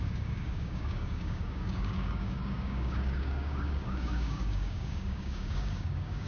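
Steady low rumble of street traffic. A stone pestle scrapes on a stone mortar briefly at the start, and a short warbling tone sounds about three and a half seconds in.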